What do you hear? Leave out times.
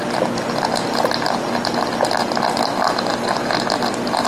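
Ninja DualBrew Pro drip coffee maker brewing a full carafe: a steady hiss of water being heated and pushed through.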